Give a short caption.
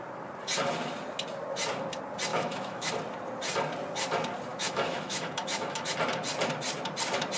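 Ferro rod struck over and over with a knife.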